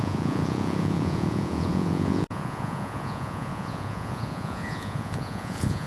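Outdoor background noise with a steady low rumble of traffic, and an engine hum that rises in pitch during the first couple of seconds. The sound cuts out for a moment about halfway in, then the rumble carries on.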